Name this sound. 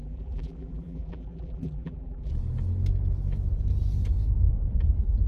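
car interior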